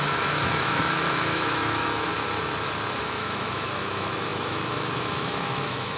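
A small engine or motor running steadily, a constant hum that holds the same pitch.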